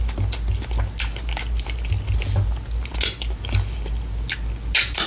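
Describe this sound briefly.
A person chewing a mouthful of sauce-coated vegan boil, eaten by hand, with scattered sharp, wet mouth clicks and a lick of saucy fingers.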